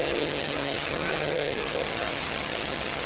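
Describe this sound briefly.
Indistinct murmur of voices from a small crowd of mourners over a steady rushing noise.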